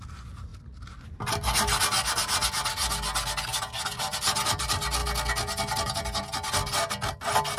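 Sandpaper rubbed by hand over the rusty steel brake backing plate of a Mercedes C230's rear wheel, scratching in rapid back-and-forth strokes that start about a second in and keep going.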